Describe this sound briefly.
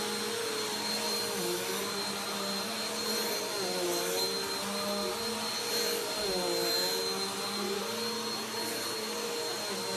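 Upright vacuum cleaner running on carpet.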